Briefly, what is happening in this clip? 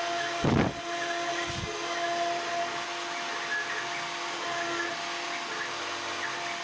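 Small CNC router's rotary-tool spindle running at high speed with a steady whine as the bit cuts an engraved outline into a wooden board.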